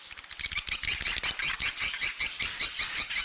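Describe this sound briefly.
Recorded swiftlet calls, a 'suara inap' lure sound of the kind played in swiftlet houses to draw birds in to roost: dense, rapid, high twittering and chirping.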